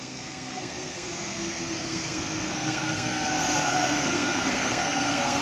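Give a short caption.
Sydney Trains Tangara double-deck electric train approaching and running past along the platform: the steady rumble of wheels on the rails.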